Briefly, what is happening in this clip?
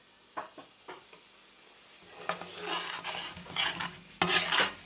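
A metal spoon stirring and scraping a thick spice paste in a stainless steel pot.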